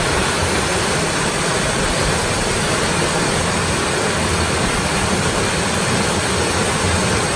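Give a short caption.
Steady rushing of a waterfall pouring into a pool.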